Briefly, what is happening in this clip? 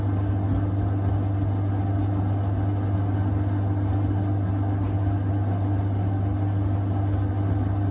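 Miele W4449 front-loading washing machine running its wash, the drum tumbling the load through water with a steady motor hum.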